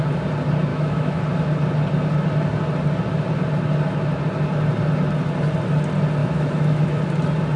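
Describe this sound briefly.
Pepper, onion and tomato sauce simmering in a frying pan over a steady low hum.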